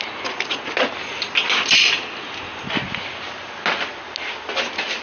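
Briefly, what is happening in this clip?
Scattered clicks, knocks and light creaks from footsteps on a wooden deck and handling of the camera.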